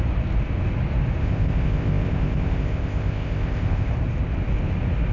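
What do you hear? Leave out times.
Cabin noise inside a Taiwan High Speed Rail 700T train running at speed: a steady low rumble of wheels on track and air rushing past.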